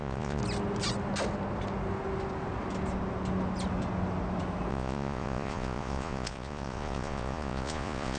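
Steady motor-vehicle hum and road noise, with a few short clicks.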